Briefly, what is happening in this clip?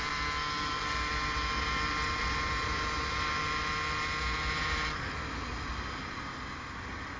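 Yamaha DT 50's small two-stroke single-cylinder engine running under throttle on the move, its pitch climbing slightly.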